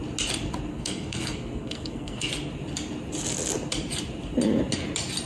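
Kitchen knife cutting potatoes on a cutting board: a series of irregular sharp clicks and taps, with a short scraping hiss about three seconds in.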